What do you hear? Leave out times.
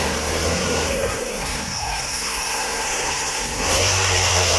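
Gasoline chainsaw idling.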